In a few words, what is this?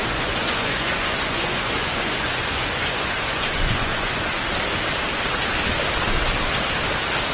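rain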